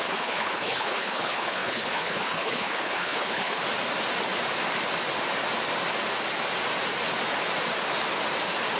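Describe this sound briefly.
Mountain waterfall cascading over rocks into a pool: a steady rushing of water.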